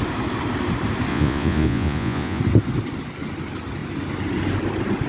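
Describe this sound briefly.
Alexander Dennis Enviro200 single-deck diesel bus running as it approaches and pulls in at a bus stop, a steady low engine sound mixed with street noise.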